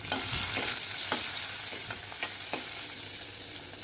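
Green chilli, cumin and garlic sizzling in hot oil in a steel pressure cooker as the tempering (phodni) is fried. A steel ladle stirring the pan clinks against it about six times in the first three seconds.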